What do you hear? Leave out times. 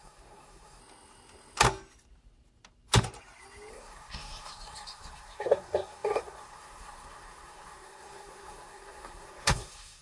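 Tandberg Model 11 reel-to-reel tape recorder.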